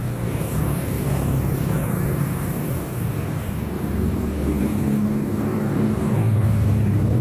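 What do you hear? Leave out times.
Road traffic: cars driving past close by.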